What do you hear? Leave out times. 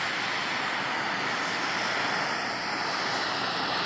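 Hand-held gas torch flame burning with a steady hiss as it heats bare plasma-cut steel, heat-tinting it blue and brown.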